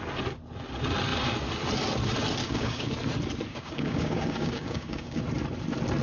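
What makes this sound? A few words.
snow shovel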